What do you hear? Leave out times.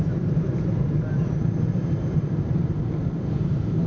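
Steady cabin noise of a Boeing 777 on approach, heard inside the cabin over the wing: its General Electric GE90-85B turbofan engines and the airflow make a constant low rumble, with faint steady high tones above it.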